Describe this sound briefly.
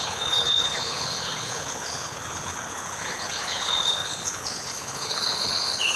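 Birds chirping, with repeated short high notes and quick falling whistles, over a steady high buzz of insects.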